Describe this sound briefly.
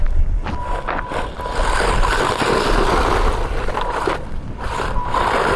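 A WLToys 124019 RC buggy driving on loose gravel: the electric motor whines steadily while stones crackle and click under the tyres, with wind rumbling on the microphone.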